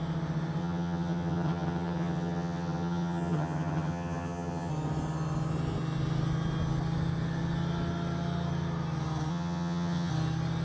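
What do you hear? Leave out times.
Polaris Widetrak snowmobile's 500 cc two-stroke engine running steadily under way.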